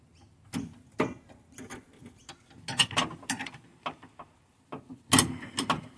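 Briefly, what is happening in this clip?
Irregular metal clicks, taps and light knocks from a hand working the door latch linkage inside a 1977 Ford Falcon XC door, fitting the handle rod and its retaining clip onto the latch lever.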